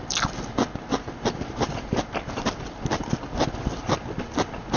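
Someone chewing a mouthful of shredded cabbage, crisp crunches about three times a second.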